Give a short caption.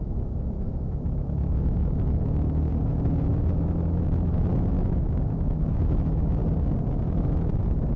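TVS Apache RR310's single-cylinder engine running at road speed.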